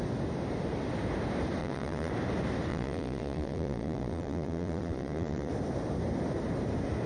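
Sea surf washing onto a sandy beach, with wind rumbling on the microphone: a steady low rushing noise with no distinct events.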